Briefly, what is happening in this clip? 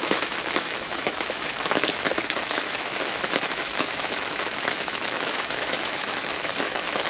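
Steady rain falling, a continuous hiss with scattered drop hits.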